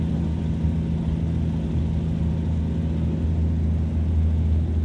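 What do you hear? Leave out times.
Inside a 2800 Class diesel multiple unit running at speed: the steady low drone of its diesel engine and running gear.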